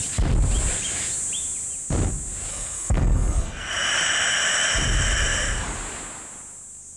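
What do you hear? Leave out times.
Steady high insect buzz with four heavy thuds and scuffs, the sound of Komodo dragons grappling on the ground.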